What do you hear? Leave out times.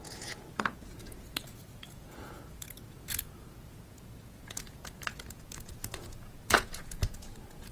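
Small metal clicks and scratching of a lock pick worked in the keyway of a Master Lock 318DLH padlock, raking across the pins against a tension tool.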